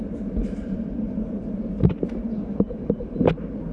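A steady low hum with a few short clicks and knocks scattered through the second half, typical of a handheld camera being moved around.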